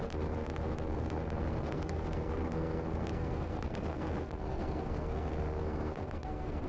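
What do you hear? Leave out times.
Motorcycle engine under way.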